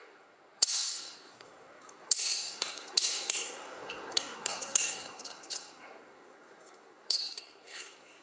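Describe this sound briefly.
Metal clanks and knocks as a steel disc fitted with neodymium magnets is handled, set down on a wooden base and mounted on a motor's three-jaw chuck. There is a series of irregular knocks, some with a short metallic ring.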